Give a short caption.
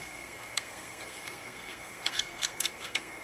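Light metal clicks and taps of CPU-cooler mounting hardware, the Intel brackets and nuts being fitted by hand onto the socket standoffs. They come in scattered clusters.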